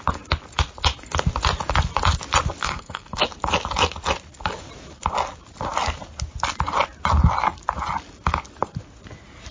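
Hand squishing and kneading a thick cornstarch, shampoo and body-cream slime paste in a bowl: irregular wet clicks and crackles, thick at first, thinning out and going quiet near the end.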